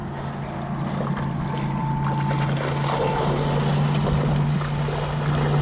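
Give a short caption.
Steady low hum of a distant motorboat engine over small waves lapping at the shore.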